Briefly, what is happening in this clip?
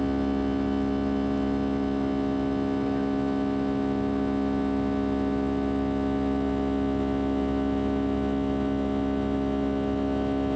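Rolls-Royce RB211-535 turbofan of a Boeing 757-200 heard from inside the cabin during the climb-out after takeoff: a loud, steady drone with several steady humming tones layered over a low rumble.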